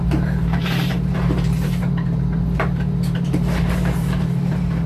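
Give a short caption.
A small cardboard product box being opened and handled: scattered taps, scrapes and packaging rustles as the inner tray slides out, over a steady low hum.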